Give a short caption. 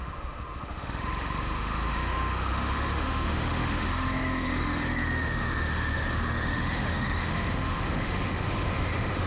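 Motoped motorized bicycle's 49cc engine idling.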